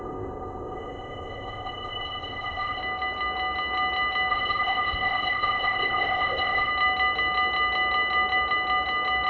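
Dutch level crossing's warning bell starts ringing about a second in, grows louder over the next few seconds, then rings rapidly and steadily: the crossing is closing for an approaching train.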